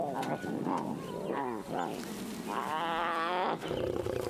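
Lion cubs squealing and growling as they jostle to suckle: several short wavering cries, then a longer one about three seconds in. Near the end a lioness takes over with a lower, buzzing growl at the cubs crowding under her.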